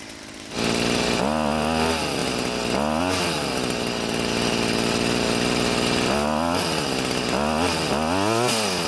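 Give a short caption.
Stihl FS38 string trimmer's small two-stroke engine idling steadily.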